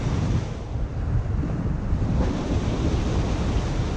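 Wind blowing across the microphone over a steady rush of ocean surf.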